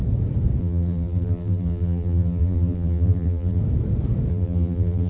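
Steady low rumble of an Airbus A330-300 heard from inside the passenger cabin, with a faint steady hum running under it.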